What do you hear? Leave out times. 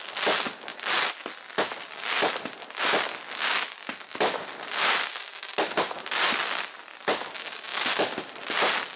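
Fireworks going off in a rapid barrage of aerial bursts.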